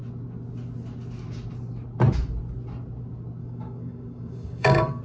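Two sharp knocks, about three seconds apart, of a spatula against a stainless steel mixing bowl while scooping frosting, the second with a short ring. A steady low hum runs underneath.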